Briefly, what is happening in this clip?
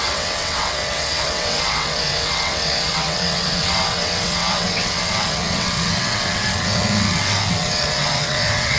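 Andis AGC two-speed electric dog clipper with a 10 blade buzzing steadily as it shaves through thick, coarse coat.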